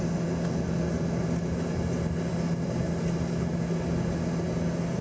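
Cabin noise of a jet airliner taxiing: the engines' steady hum with one low drone held level and no change in pitch.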